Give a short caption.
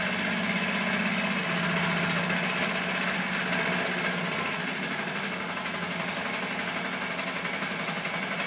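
Diesel engine of an MF 70 two-wheel tractor with a sprayer rig running with a fast, even beat.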